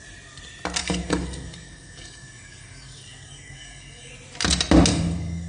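Woodpecker's bill striking window glass: a quick run of about four sharp taps about half a second in, then a second, louder run of taps near the end.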